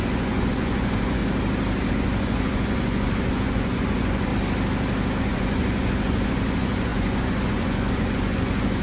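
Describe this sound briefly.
Steady low mechanical hum.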